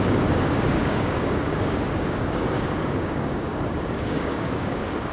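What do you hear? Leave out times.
Sea surf: waves breaking and washing in as a continuous noisy rush.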